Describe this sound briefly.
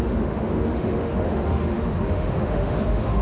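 Steady low rumble of outdoor background noise.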